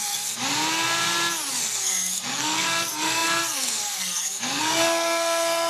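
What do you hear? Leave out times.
Homemade mini table saw, a small circular blade driven through gears by 6-volt DC motors, whining as it cuts thin wood strips. The pitch sags each time a strip is pushed into the blade and climbs back as it clears, several times over.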